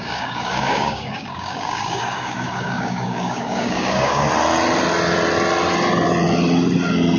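Mahindra DI tractor's diesel engine pulling a loaded soil trolley; its note rises and grows louder about halfway through as it works under load.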